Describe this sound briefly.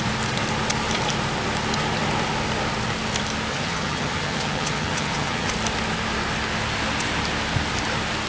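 Steady rain falling on the road and surroundings, a continuous hiss with scattered drop ticks, over a low steady hum.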